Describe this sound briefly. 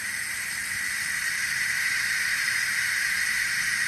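Water spray hissing steadily close to the microphone.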